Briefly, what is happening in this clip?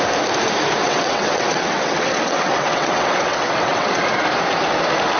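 Gauge 1 (1:32 scale) model train running on the layout, with light irregular clicking from the wheels and track over a steady background hiss.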